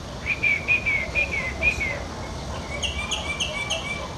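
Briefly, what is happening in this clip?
Myna calling.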